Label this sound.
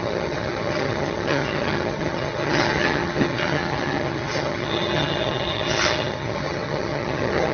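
straw blower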